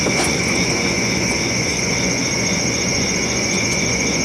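Steady chorus of night insects: two unbroken high trills with a softer, evenly pulsing call between them.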